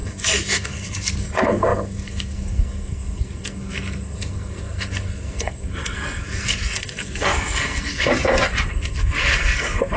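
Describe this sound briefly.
Blue painter's tape being pulled off the roll and torn, with brown masking paper crinkling and rustling; scattered sharp snaps and crackles.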